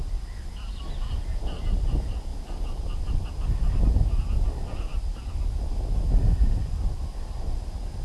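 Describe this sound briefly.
Wind gusting on the microphone, an unsteady low rumble that swells and fades.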